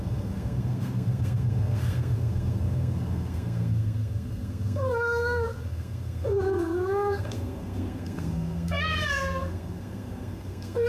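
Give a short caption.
Domestic cat meowing again and again.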